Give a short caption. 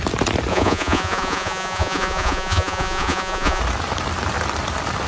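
Steady rain falling on grass and a nylon tent fly, an even hiss of drops.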